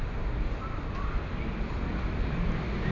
Environmental sounds, Traffic Sound, Binaural recordings, Zoom H4n+ Soundman OKM II